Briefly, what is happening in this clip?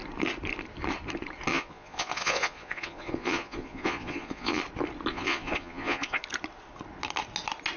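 Close-miked eating of a chocolate-coated ice-cream bar: the chocolate shell cracks crisply with each bite, with chewing in between. The sharp crunches come many times over, in clusters.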